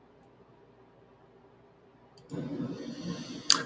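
Dead silence where the recording was paused, then faint room tone picks up about two and a half seconds in as recording resumes, with some low rustling and one short sharp click near the end.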